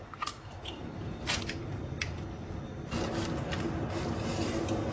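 A few faint clicks and scrapes of a metal ice-cream scoop working Nutella out of the jar, with the click of its squeeze-release lever. A faint steady hum comes in about three seconds in.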